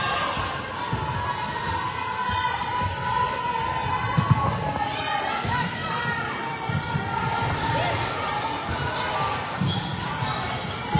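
Indoor volleyball rally in a reverberant gym: the ball thumping off players' arms and hands, with voices of players and spectators throughout. The voices swell louder near the end as the point ends.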